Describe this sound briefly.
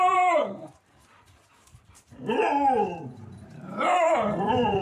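Dogs vocalising in play.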